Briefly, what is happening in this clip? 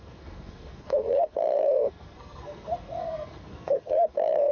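Spotted dove cooing.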